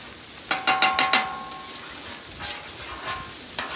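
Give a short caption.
Butter sizzling on a hot flat-top griddle, with a metal spatula scraping across the steel several times.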